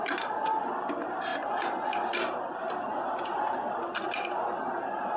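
A few sharp clinks and taps on a small stainless-steel bowl as ground spices are added to it, the loudest about two seconds in, over a steady low hiss.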